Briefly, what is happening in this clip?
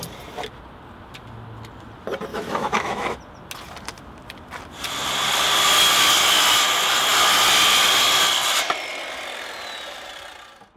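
Handheld circular saw ripping plywood into long strips, in two cuts.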